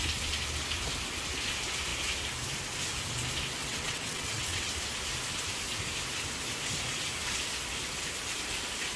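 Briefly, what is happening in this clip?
Steady rain falling, an even hiss of drops on water and hard ground.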